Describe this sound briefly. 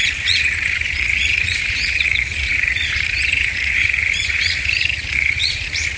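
Dense chorus of frogs calling without a break, a steady mass of calls with many short rising chirps above it. The recordist takes the frogs to be mostly black-spotted pond frogs (tonosama-gaeru), perhaps with other species among them.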